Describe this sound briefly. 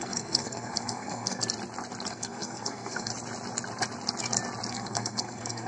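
Catfish in coconut milk simmering in a stainless steel pot: a fast, fine crackle of small bubbles popping.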